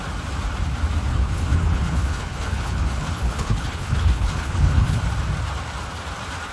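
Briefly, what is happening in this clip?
Steady rain falling.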